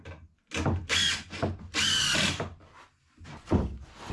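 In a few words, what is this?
impact driver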